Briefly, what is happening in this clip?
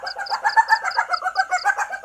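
Female common palm civet (Paradoxurus hermaphroditus) in heat giving its mating call, used as a lure for males: bouts of rapid, pulsing chattering calls.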